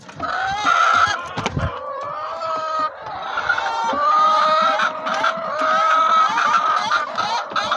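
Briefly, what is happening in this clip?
A large flock of hens clucking and calling all at once, a continuous din of overlapping calls.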